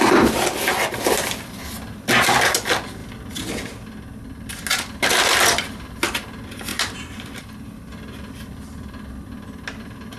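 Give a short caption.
Packages being opened by hand on a desk.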